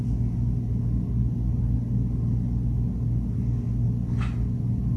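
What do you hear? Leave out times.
Steady low hum in the room background.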